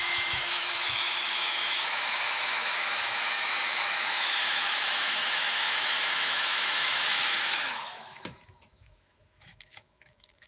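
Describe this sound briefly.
Light clicks and scrapes of a plastic prying card worked along a phone's back-cover edge.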